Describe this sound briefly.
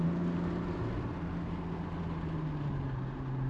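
2018 Ram 1500's 3.6-liter Pentastar V6 through a Magnaflow Pro Series turn-down cat-back exhaust, heard from inside the cab with the windows down. It cruises steadily.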